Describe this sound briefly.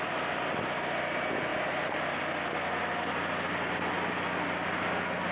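Engine of a bucket truck running steadily while its Telsta boom is operated.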